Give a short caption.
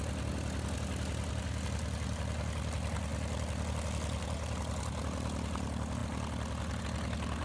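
Douglas A-1 Skyraider's Wright R-3350 18-cylinder radial engine running steadily at low taxi power, propeller turning.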